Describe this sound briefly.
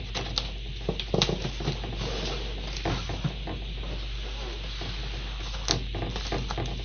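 Hands handling a large cardboard box on a wooden table: scattered light knocks, pats and scrapes of cardboard as it is shifted and turned.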